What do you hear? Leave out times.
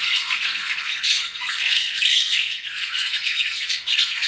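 Budgerigars chattering, a dense, unbroken stream of overlapping chirps and squawks.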